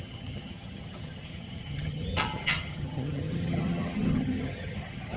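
A large coach's diesel engine revving, its pitch rising from about one and a half seconds in and loudest around three and a half to four and a half seconds in, as the bus moves off. Two sharp clicks sound about two and a half seconds in, and crowd voices are heard around it.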